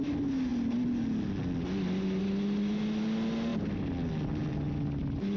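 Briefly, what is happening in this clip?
Ford AU Falcon drift car's engine and exhaust accelerating on the road, the revs climbing and dropping at each gear change, over steady road noise.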